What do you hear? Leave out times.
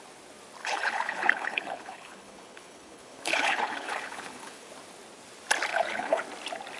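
Canoe paddle strokes through water.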